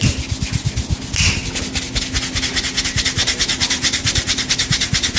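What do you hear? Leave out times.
Fingers rubbing and scratching through hair on the scalp, with sharp finger snaps.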